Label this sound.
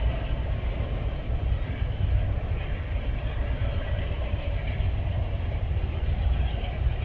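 train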